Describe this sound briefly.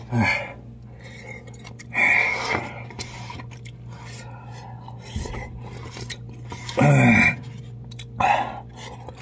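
A man eating instant cup noodles with chopsticks: chewing and slurping, with a few sharp clicks of the chopsticks against the paper cups.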